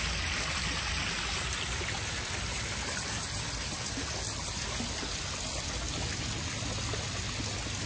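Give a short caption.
Small stone waterfall on a backyard koi pond, water trickling and splashing steadily over the rocks into the pond.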